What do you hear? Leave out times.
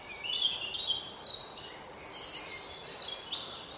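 Wild birds singing.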